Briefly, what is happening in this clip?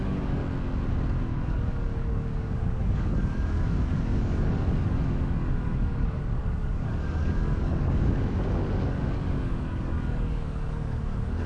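Honda CT125 Hunter Cub's 125 cc single-cylinder four-stroke engine under way. Its revs climb and drop back several times as the bike accelerates through the gears and eases off, over a steady rushing noise.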